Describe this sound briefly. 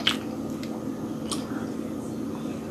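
A person chewing a mouthful of Impossible Whopper burger, faint and soft.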